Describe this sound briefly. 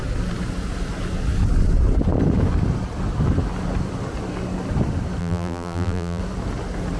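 City street ambience.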